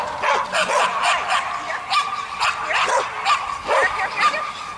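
A dog barking in a quick string of short, sharp yips, about two a second, the loudest right at the start.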